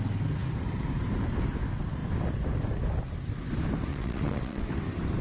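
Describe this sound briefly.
Motorcycle engine running at low road speed, heard from the rider's seat, its pitch rising and falling as the throttle opens and closes in slow traffic.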